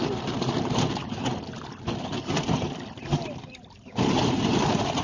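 Many carp and other fish thrashing and splashing in shallow water, crowded together in a drawn fishing net. The splashing dips briefly about two-thirds of the way through, then comes back at its loudest.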